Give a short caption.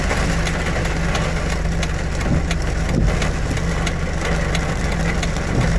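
Steady rain on a stopped vehicle whose engine idles with a constant low hum underneath.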